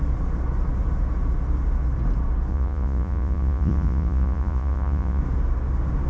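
Steady road and engine rumble of a moving vehicle heard from inside the cabin, deep and unbroken.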